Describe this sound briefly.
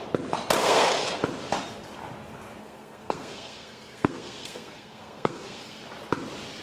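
Semi-automatic rifle shots fired by a practical-shooting competitor.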